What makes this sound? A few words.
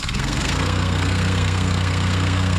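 plate compactor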